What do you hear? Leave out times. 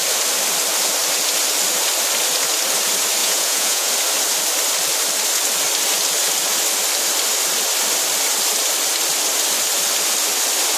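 Heavy summer downpour: a dense, steady hiss of rain pouring onto flooded paving.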